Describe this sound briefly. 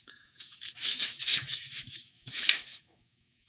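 Thin Bible pages rustling as they are handled and turned, in several short bursts with a few sharp clicks.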